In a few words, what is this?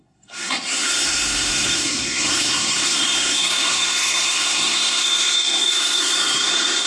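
drill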